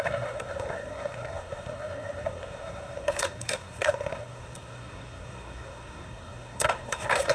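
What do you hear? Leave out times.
Plastic balls rattling and rolling around the circular tracks of a three-tier plastic cat toy as a kitten bats at them.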